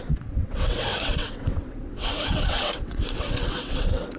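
Baitcasting reel whirring in three spurts of about a second each as a hooked white bass is fought and line is cranked in, with irregular low thumps underneath.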